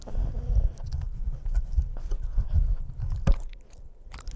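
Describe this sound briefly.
Boston Terrier puppy chewing and gnawing on a microphone in its shock mount, heard right at the mic: irregular low thumps and rumble from the handling, with many sharp clicks.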